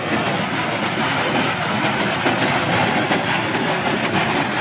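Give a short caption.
Pond aerator churning the water surface, a steady splashing and bubbling.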